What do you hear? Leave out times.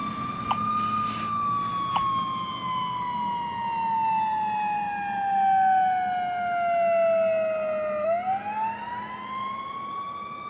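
Emergency vehicle siren in wail mode.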